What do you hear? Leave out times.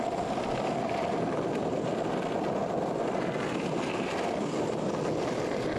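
Longboard wheels rolling over rough asphalt.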